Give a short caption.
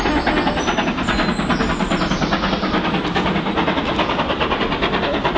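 Two-cylinder BR Britannia Class 4-6-2 steam locomotive No. 70000 'Britannia' working hard up a 1 in 60 bank. Its exhaust beats come loud and steady.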